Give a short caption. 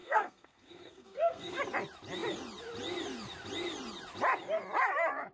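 German Shepherd dog barking and whining excitedly at a water spray, many short yips and whines. A pressure washer's motor and spray hiss come on in two spells behind the dog.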